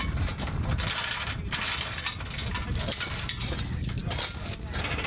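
Many quick metallic clinks, knocks and gravel scrapes as a gun crew handles an M777 howitzer's trails and tools, over a steady low rumble.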